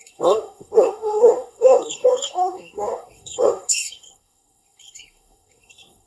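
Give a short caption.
Turkey poults peeping with short, high chirps throughout, and four bursts of louder, lower calls in quick series.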